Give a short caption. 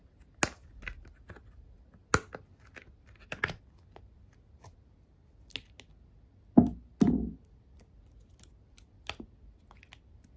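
Hands handling slime: scattered small clicks and taps of a plastic container, with a few soft wet squelches as coloured jelly slime pieces are pressed out of the segmented plastic tray onto clear slime in a bowl.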